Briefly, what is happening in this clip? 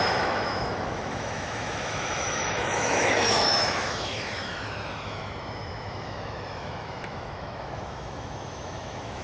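Electric ducted-fan jet whine from a Freewing F-15 RC model, its high pitch rising and falling with throttle.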